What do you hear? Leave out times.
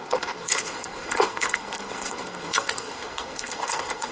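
Small metal clicks, ticks and clinks of hand work on a bicycle: a hex key working the front derailleur's bolt while cables and parts are handled.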